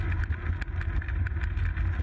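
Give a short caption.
Steady, loud low rumble of wind buffeting and frame vibration from a bicycle rolling over paving stones, picked up by a GoPro Hero 2 mounted on the seat post.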